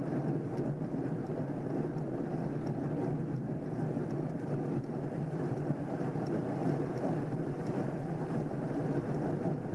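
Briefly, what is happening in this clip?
Steady low noise of a road bike riding in a cycling bunch on a climb, heard through the rider's bike-mounted camera: wind buffeting the microphone together with tyre and road noise. Two brief sharp clicks sound.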